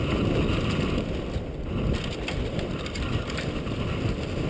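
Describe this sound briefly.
Mountain bike rolling fast down a dirt trail covered in dry leaves: a loud, noisy rumble of tyres and rattling bike, with a couple of sharp knocks over bumps.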